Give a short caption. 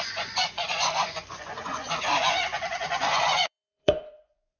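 A flock of domestic geese honking together, many calls overlapping.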